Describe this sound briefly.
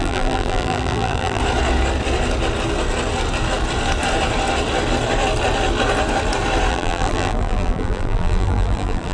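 Small electric RC crawler driving over gravel: the motor and gearbox whine with a steady noisy rumble of the tyres on the ground.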